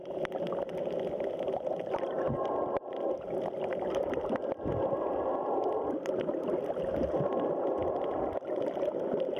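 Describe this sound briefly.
Muffled underwater noise: a steady, dense water sound with scattered faint clicks throughout.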